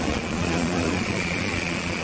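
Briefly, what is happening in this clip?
Shinkansen bullet train passing through a station at high speed. A steady rumble builds as it approaches.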